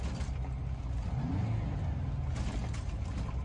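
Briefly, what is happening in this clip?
Detroit Diesel 8V92 two-stroke V8 of a Kenworth K100E cab-over truck under way, heard from inside the cab. The engine note steps up and down in pitch several times as it pulls.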